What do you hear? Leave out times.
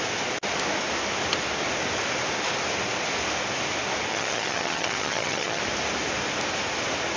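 Steady rain, with scattered small crackles and pops of a wood fire burning in a fireplace.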